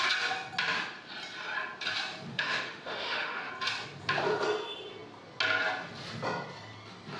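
Long-handled ladle stirring a big batch of biryani rice in a large metal pot, scraping and knocking against the pot's sides and bottom in irregular strokes, with a sharp knock on the pot near the end.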